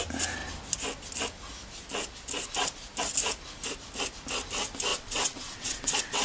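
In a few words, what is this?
pastel pencil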